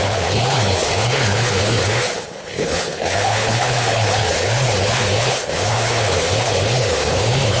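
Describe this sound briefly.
Two-stroke chainsaw running, its engine revving up and falling back over and over.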